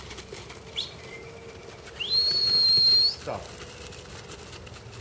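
Sheepdog handler's whistle command to a working kelpie: a short rising chirp about a second in, then one long, steady, high whistle that rises into its note and lifts again as it ends.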